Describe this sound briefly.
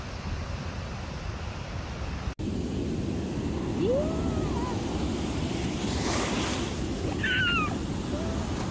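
Ocean surf breaking and washing up the sand, with wind buffeting the microphone.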